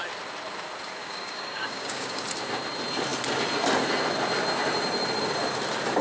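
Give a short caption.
A Helsinki Variotram low-floor tram rolling past close by, its rolling noise building as it nears.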